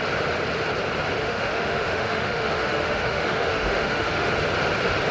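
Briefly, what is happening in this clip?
Steady rain heard from inside a wooden goat shed: an even hiss.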